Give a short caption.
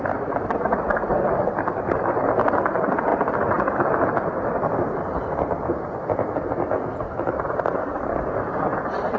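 Distant gunfire fired into the air, many weapons at once: dense, overlapping shots and bursts of automatic fire that merge into a continuous crackle, with louder single cracks standing out now and then.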